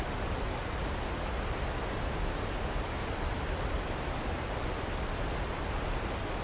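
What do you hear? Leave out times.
Waterfall: a steady, even rush of falling water, unchanging.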